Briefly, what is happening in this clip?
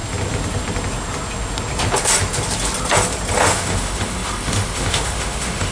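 Two cats scuffling inside a wire cage.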